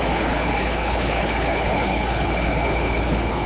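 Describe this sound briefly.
Steady, loud noise of ground machinery around a parked airliner.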